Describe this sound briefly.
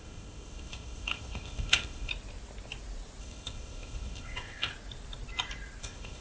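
Computer keyboard being typed on.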